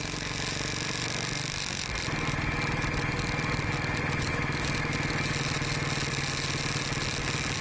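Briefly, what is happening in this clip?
Motorcycle running at road speed, its engine note steady under a rush of wind and road noise at a camera mounted low by the front wheel.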